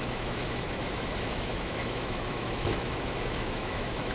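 Steady mechanical hum of kitchen machinery while raw chicken is stacked onto a shawarma skewer, with one sharp knock about three seconds in and a lighter one near the end.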